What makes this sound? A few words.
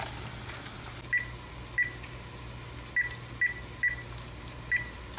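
microwave beep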